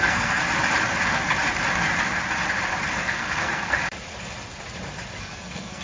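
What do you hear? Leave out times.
Heavy rain pouring and splashing on a paved garden path, a steady hiss.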